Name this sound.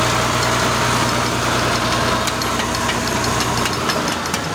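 tractor engine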